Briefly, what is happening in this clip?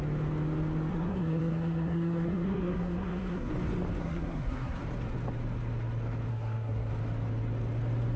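Car engine running hard around a race track.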